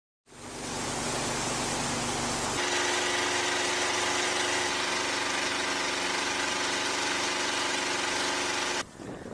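Boat's outboard motor running steadily, its tone shifting slightly about two and a half seconds in, with wind noise; it cuts off suddenly near the end, leaving wind.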